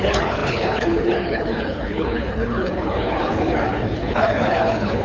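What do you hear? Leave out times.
Chatter of many overlapping conversations in a busy restaurant dining hall, a steady babble with no single voice standing out.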